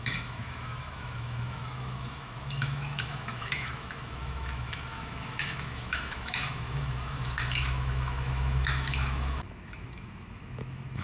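A metal spoon stirring in a ceramic mug, clinking sharply against its side about ten times at uneven intervals, over a low steady hum.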